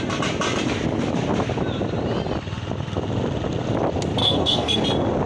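Wind buffeting the microphone on a moving motorcycle, with engine and road noise underneath. A quick run of short, high-pitched toots comes near the end.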